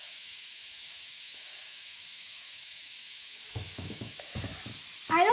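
A bath-bomb-style fizzy ball dissolving in a bowl of water, giving a steady fizzing hiss. A few soft knocks come in during the second half.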